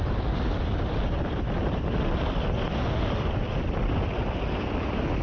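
Heavy wind rushing over the camera microphone while riding a dirt bike, with the bike's engine running underneath; steady throughout.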